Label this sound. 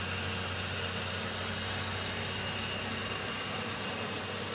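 truck engine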